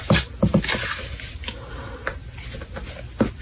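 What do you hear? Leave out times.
Hands rubbing and pressing down a folded edge of kraft paper onto adhesive.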